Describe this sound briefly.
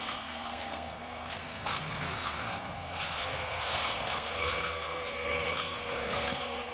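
Backpack brush cutter's small petrol engine running steadily at cutting speed, with the blade cutting through light grass and weeds.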